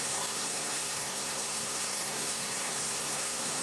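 Bafang BBS02 750-watt mid-drive e-bike motor running steadily, driving the chain and spinning the raised rear wheel in top gear: an even whir with a strong hiss.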